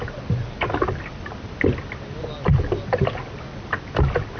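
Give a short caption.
Small waves slapping irregularly against the hull of a race boat drifting with its engine silent, with a few heavier thumps.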